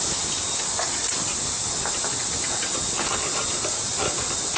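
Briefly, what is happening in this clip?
A few light metallic clicks and taps as the small-engine carburetor and its throttle linkage are handled with pliers, over a steady high-pitched hiss.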